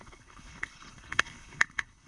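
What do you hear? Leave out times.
Handling noise on an inflatable kayak: a hand rubbing and pressing on the inflated side tube.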